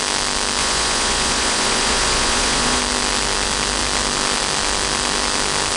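Steady hiss with a low mains hum from an analog video-tape recording, with no other events.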